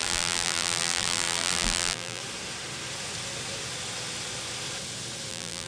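Diced onion, celery and carrot sizzling in oil in a nonstick skillet, a steady hiss that drops abruptly to a softer level about one and a half seconds in.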